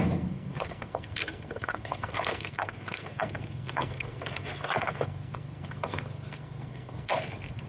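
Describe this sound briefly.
A brief swish.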